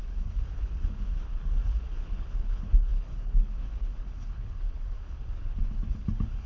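Wind buffeting the microphone on a sailing boat under spinnaker, a gusty low rumble with two brief louder gusts about halfway through.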